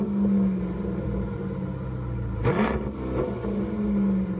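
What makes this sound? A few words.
car exhaust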